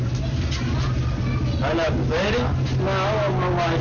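A steady low mechanical hum, like a motor running, that starts abruptly with the scene, with men's voices talking over it from about halfway in.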